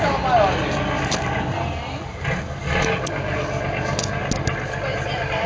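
Steady low drone of a passenger boat's engine running, with people talking in the background and a few short sharp clicks and knocks.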